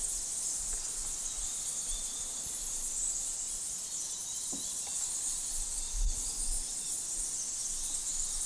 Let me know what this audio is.
Soundscapes > Nature
Bats in Lod Cave, Thailand (March 10, 2019)
Recording of bats flying and echoing inside Lod Cave, Thailand. Natural reverb, high-frequency squeaks, and cave ambiance.